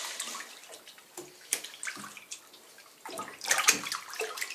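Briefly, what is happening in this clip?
Water sloshing and splashing in a plastic baby bath as a floating baby moves its arms, in two spells.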